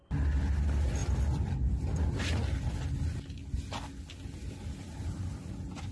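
Low steady rumble of outdoor handling noise, with rustling and a few sharp clicks, as a gloved hand reaches in among pipes to a street-cat feeding dish.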